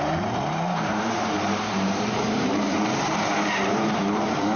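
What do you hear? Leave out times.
Several cars drifting on asphalt: their engines rev up and fall back again and again, with tyres squealing as they slide.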